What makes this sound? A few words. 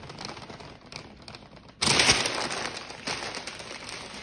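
paper bag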